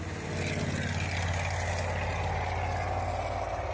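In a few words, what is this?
vehicle engine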